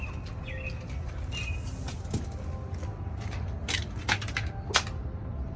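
Small birds chirping now and then in short, hooked chirps, with a few sharp clicks of plastic toy food and utensils being handled, the loudest near the end, over a steady low rumble.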